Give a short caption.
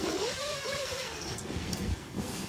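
Tent door flap being opened.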